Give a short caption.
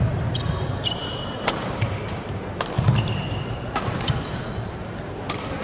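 A badminton rally.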